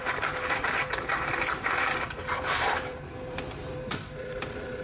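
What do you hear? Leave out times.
Hands handling small items on a workbench: a few sharp clicks.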